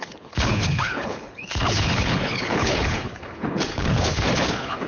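Flintlock musket fire in a battle: a ragged volley of many shots in quick succession, starting about half a second in.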